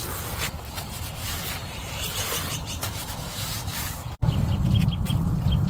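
Wet cement mortar being scooped and rubbed onto a brick firebox, giving irregular soft scraping sounds. About two-thirds of the way through it cuts to a steady low rumble of a wood fire burning in the stove, with a bird chirping repeatedly.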